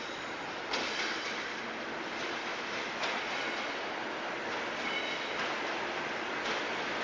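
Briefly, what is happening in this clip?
Class 37 diesel locomotive moving slowly through the station, its engine running.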